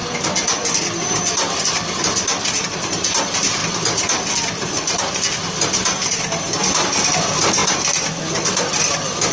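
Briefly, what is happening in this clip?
Vertical form-fill-seal pouch packing machine running, pulling printed film over its forming tube, with a steady high-pitched whine and irregular mechanical clicking.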